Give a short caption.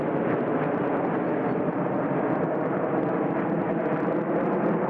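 Jet engines of a close formation of MiG-29 and Su-27 fighter jets flying over.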